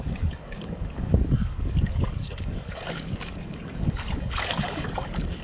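Hands sloshing and splashing in shallow muddy water while groping for fish, with wind rumbling on the microphone.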